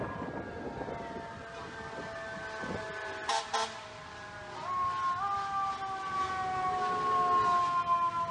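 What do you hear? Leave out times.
FDNY fire engine's siren wailing in street traffic.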